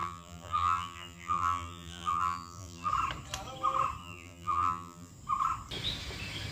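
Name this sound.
bird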